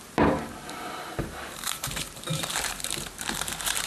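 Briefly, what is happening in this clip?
Plastic cling film crinkling and tearing in scattered short bursts as it is handled over a glass bowl of bread dough.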